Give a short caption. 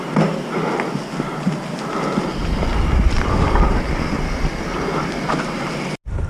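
Norco Aurum downhill mountain bike rolling over a leaf-covered dirt trail: tyre noise and wind on the microphone, with the rider's breathing and sharp clacks of bike rattle.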